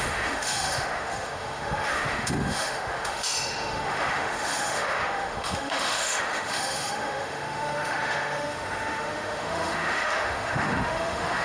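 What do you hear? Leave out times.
Iron bars and a poker clinking and scraping in a coal forge fire as the coals are stirred, with a few sharp clanks, one leaving a brief metallic ring, over a steady low hum.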